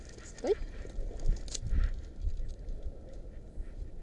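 Irregular low rumbling and knocking from handling and wind on a body-worn camera's microphone as a rope jumper hangs and moves in his harness, with a short vocal sound about half a second in and a sharp click near the two-second mark.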